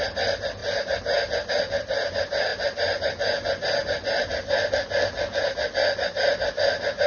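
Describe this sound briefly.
Jensen 20G model steam engine running on steam, its exhaust chuffing in a rapid, even beat over a steady steam hiss.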